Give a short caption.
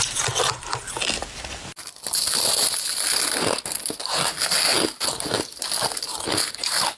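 Close-miked crunching of shaved ice being bitten and chewed, a rapid run of crisp icy crunches.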